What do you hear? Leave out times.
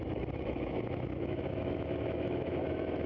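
Off-road motorcycle engine running continuously while riding a rough dirt track, its revs rising and falling, with frequent rattling clicks from the bike over the bumps.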